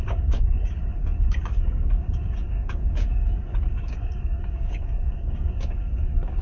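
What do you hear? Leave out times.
Towboat's outboard motor idling as a steady low rumble with a faint steady hum above it, while scattered light clicks and knocks come and go throughout.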